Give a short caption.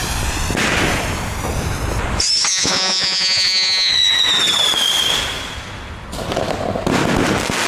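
Pyroland Schepper crackling firework battery.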